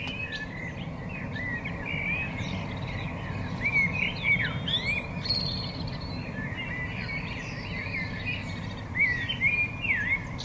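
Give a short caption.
Springtime dawn chorus: many songbirds singing and chirping at once, overlapping calls with no pauses.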